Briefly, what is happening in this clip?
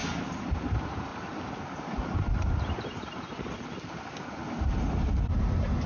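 Car driving along a road, heard from inside the cabin: a steady low engine and tyre rumble.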